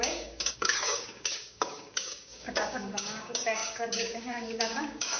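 A steel spatula scraping and clanking against a metal kadhai, in quick irregular strokes, as vermicelli (sevai) is stirred and fried.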